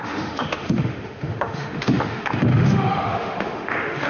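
Table tennis rally: the plastic ball is struck by rubber-faced paddles and bounces on the table in a fast run of sharp clicks. The clicks stop in the last second as the point ends.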